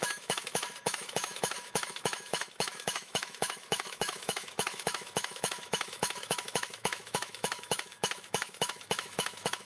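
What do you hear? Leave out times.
Powered post driver hammering a square metal post into the ground.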